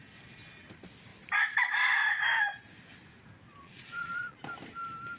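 A rooster crowing once, a loud call a little over a second long about one and a half seconds in, followed by a couple of faint short high whistles.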